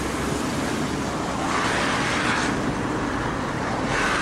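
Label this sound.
skateboard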